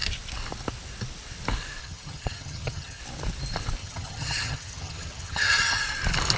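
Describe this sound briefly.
Irregular knocks and clicks from unhooking a smallmouth bass in a landing net with metal forceps and handling the net and fish, with small clusters of louder knocks several times.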